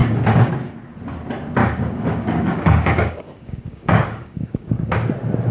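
Skateboard wheels rumbling as the board rolls over a hardwood floor, with about half a dozen sharp wooden knocks as the board clunks and is stepped on.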